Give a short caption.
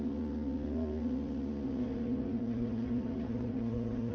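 Yamaha WaveRunner III 650 personal watercraft's two-stroke twin engine running under way at a steady pitch.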